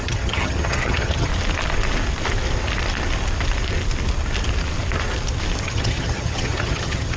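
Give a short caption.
Mountain bike's knobby tyres rolling over rough, gritty asphalt: a steady crackle with scattered sharp clicks of grit and small rattles, over a low wind rumble on the microphone.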